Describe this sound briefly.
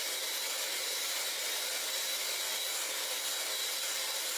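Electric mixer running steadily, beating heavy cream with brown sugar syrup until it just thickens into a frothy topping.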